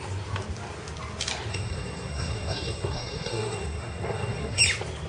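Puppies scuffling and running on a tiled floor, with faint claw and paw clicks over a low rumble. A short, high squeak comes about five seconds in.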